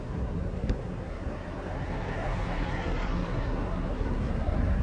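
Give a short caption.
Low, steady engine rumble that grows gradually louder.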